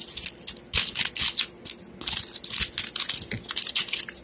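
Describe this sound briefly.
Scissors cutting a folded sheet of paper: a rapid, irregular run of short crisp snips with paper rustling, broken by brief pauses.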